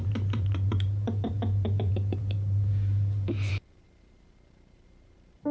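A young girl giggling in quick breathy pulses that slow and fade over about three seconds, ending in a short intake of breath, with a steady low hum underneath. The sound then cuts to silence, and a sustained keyboard chord begins just before the end.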